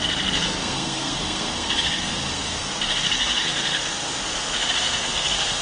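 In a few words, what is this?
animal call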